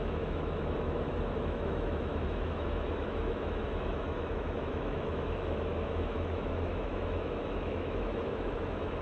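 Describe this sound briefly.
South Western Railway diesel train running steadily beside the platform, an even mechanical noise with no breaks.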